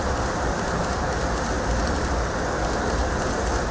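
Steady hiss-like background noise with a low hum underneath, even throughout.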